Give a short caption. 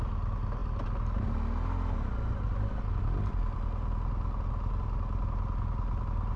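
Motorcycle engines idling steadily at a standstill, the nearer one a BMW GS boxer twin.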